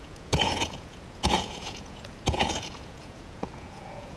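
A digging pick striking hard ground three times, about a second apart, each a short sharp blow, while digging out a metal-detector target.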